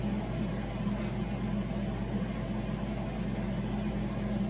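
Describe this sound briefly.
A steady, unchanging mechanical hum.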